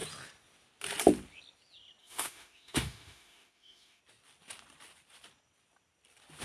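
Dull thuds and knocks of a heavy, freshly sawn log round being handled and tipped over on the ground, the loudest about a second in and another about two seconds later, with a few smaller knocks after. Faint bird chirps in the background.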